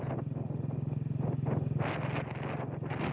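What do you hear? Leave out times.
Motorcycle engine running steadily under way, with wind and road rattle over it.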